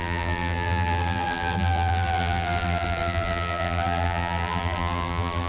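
Emergency vehicle siren in a slow wail, its pitch falling for about four seconds and then rising again, over steady city street traffic noise.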